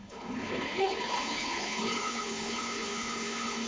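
Hercus PC200 small CNC lathe's spindle starting up, a rising whine that climbs for about two seconds and then settles into a steady running hum.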